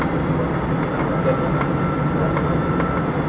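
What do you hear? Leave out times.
Steady airliner cabin noise during descent: the engines and rushing air make a constant low hum and rush, with a few faint ticks.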